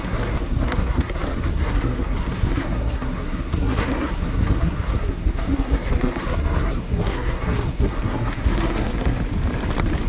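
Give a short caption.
Mountain bike riding down a dirt singletrack, heard from a handlebar-mounted GoPro: tyres rolling over dirt, leaves and roots, with rattling clicks from the bike and wind buffeting the microphone.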